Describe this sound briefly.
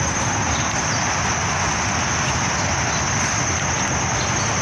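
Steady high-pitched insect chorus, one unbroken shrill tone, over a low outdoor hiss.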